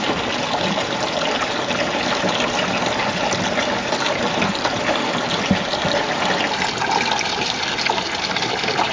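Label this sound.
water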